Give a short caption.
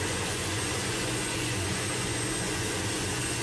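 MQ-8B Fire Scout unmanned helicopter running with its rotor turning.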